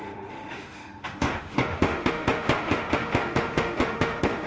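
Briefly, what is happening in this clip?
Belt-driven electric power hammer running single-phase 220 V: its motor hums with two light clicks.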